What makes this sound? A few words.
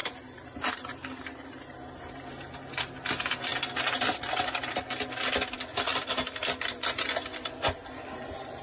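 toy vacuum cleaner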